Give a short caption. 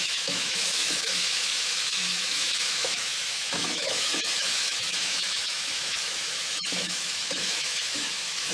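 Chicken pieces and sliced onions sizzling in a pot in the chicken's own fat, with no oil added, a steady frying hiss. A wooden spoon stirs through them, scraping against the pot in short, irregular strokes.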